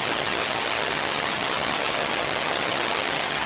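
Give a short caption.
Small woodland trout stream running over riffles: a steady, even rush of water.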